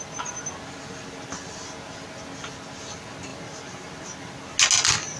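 A hard plastic set square set down on the cutting table: a brief clatter of a few sharp clicks about four and a half seconds in, after faint handling noises.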